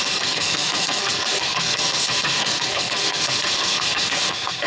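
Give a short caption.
Spirit box sweeping the radio band: a steady hiss of radio static broken by many quick clicks as it jumps from channel to channel.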